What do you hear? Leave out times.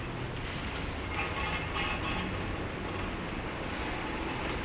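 High-reach demolition excavator working on a concrete tower: a steady low engine rumble with scattered knocks and crashes of breaking concrete and debris.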